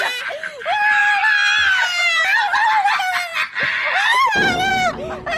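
Men screaming and yelling in drawn-out cries that waver in pitch.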